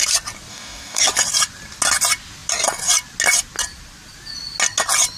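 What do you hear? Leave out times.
Metal spoon scraping and tapping against a steel bowl and a plate as cooked shredded chicken is scraped out and stirred into chopped onions: a string of short, irregular scrapes and clinks.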